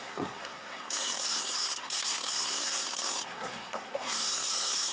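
Conventional fishing reel being cranked hard in spells, its gears whirring, with short pauses between spells and a few sharp clicks, as a snagged paddlefish is reeled in.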